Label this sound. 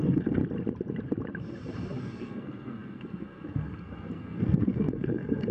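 scuba regulator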